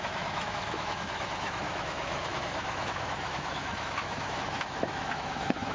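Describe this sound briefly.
Heavy truck's diesel engine idling steadily.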